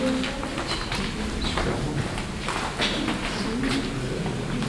vaison la romaine, roman church, cloister
Walking on the cloister of the historic church. The sound of footsteps and visitors talking.
international village scapes - topographic field recordings and social ambiences